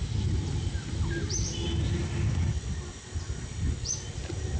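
Rural outdoor ambience: a bird gives a short high chirp three times, about every two and a half seconds, over a low steady rumble.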